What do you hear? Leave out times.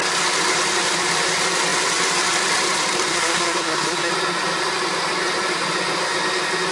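Electric leaf blower running steadily, blowing air into a plastic-sheet blob to inflate it: a constant rush of air with a steady motor whine.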